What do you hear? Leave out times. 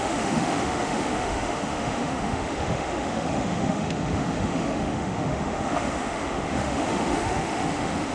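Sea surf washing onto the beach and rocks, a steady rush that swells and eases several times, with wind buffeting the microphone.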